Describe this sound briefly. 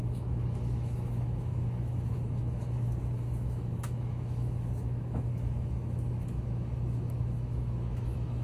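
Cabin noise inside a Taiwan High Speed Rail 700T train, a steady low rumble and hum as it runs through the underground tunnel and into the platform.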